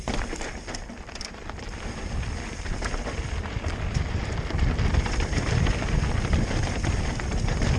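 Mountain bike rolling over a rocky dirt trail, with wind rushing over the helmet chin-mounted camera's microphone and scattered clicks and rattles from the bike.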